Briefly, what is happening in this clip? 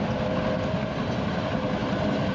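John Deere crawler dozer working under load as it pushes dirt with its blade: the engine runs steadily with the crawler tracks clattering. A whine runs over it, dipping and rising slowly in pitch as the load changes.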